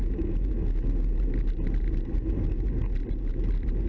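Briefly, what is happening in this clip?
Steady, loud low rumble of wind buffeting and road vibration on a road bike's handlebar-mounted action camera, riding in a pack of cyclists.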